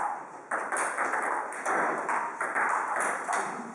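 Table tennis balls clicking off bats and tables, several rallies at once, in a quick irregular patter of sharp pings that ring on in a reverberant hall. The sound cuts in abruptly at the start.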